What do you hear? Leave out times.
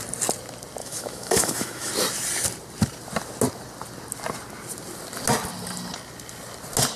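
Cold Steel Special Forces shovel's sharpened thick steel blade chopping a very dead, dry branch.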